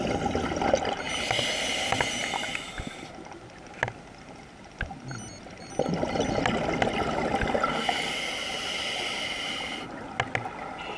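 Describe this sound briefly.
Scuba diver's regulator breathing heard underwater.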